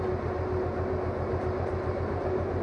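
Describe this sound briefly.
Inside the cab of a ČKD class 742 diesel-electric locomotive under way: the six-cylinder diesel engine running while the wheels click over rail joints and points.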